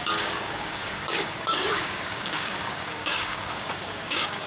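A long metal ladle stirring chicken and sliced onions in a sizzling wok, with the ladle knocking against the wok about five times.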